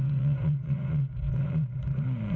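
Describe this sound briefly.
Close-up running of a 125cc supermoto pit bike's single-cylinder four-stroke engine at low revs.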